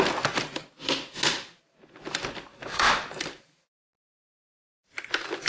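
Hard plastic clicks, knocks and rattles from a Dyson 360 Vis Nav robot vacuum's bin and cyclone assembly and its top cover being handled and snapped into place. The loudest click comes a little after two and a half seconds in, and another sharp one just before the end.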